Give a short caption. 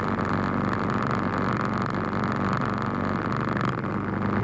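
Vehicle engine running steadily at low speed as it drives through street floodwater.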